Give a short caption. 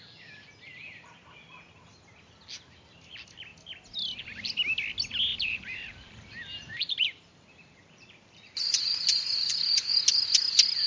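Bird calls and twittering.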